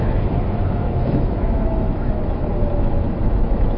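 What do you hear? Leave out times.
Detroit Diesel Series 60 12.7-litre diesel in a Van Hool coach running under way, heard from inside the coach.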